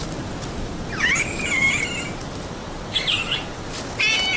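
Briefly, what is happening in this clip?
Infant Yunnan snub-nosed monkey calling.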